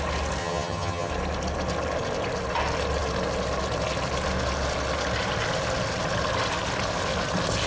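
Beef cubes sizzling in rendered beef suet and meat juices in a thick steel pot, a steady frying sound, with a little boiled water just poured in. Near the end a wooden spoon starts stirring the meat.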